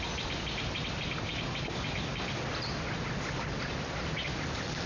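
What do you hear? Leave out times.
Outdoor ambience of forest birds.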